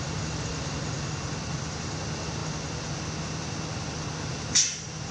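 Diesel engine of a container truck idling steadily, heard from inside the cab, with one short hiss about four and a half seconds in.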